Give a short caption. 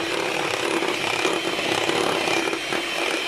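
Electric hand mixer running steadily, its twin beaters creaming butter and powdered sugar in a glass bowl.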